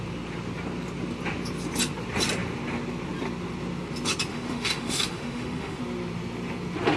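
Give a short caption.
Caterpillar 320C hydraulic excavators' diesel engines running steadily under digging load, with several sharp metallic clanks from buckets and tracks scattered through.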